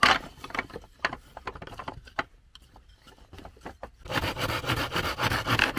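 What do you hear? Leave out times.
Dry wood being hand-sawn in three bursts of rasping strokes.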